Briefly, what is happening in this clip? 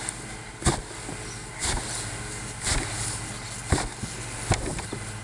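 Loose hay being pressed down by hand into a wheelie-bin hand baler.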